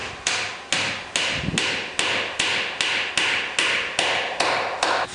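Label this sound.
mallet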